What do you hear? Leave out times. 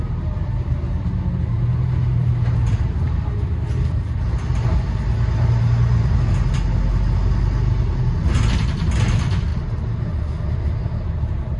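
London bus running, its engine rumbling low and steadily, swelling and easing as it pulls away and slows, with a faint rising and falling whine.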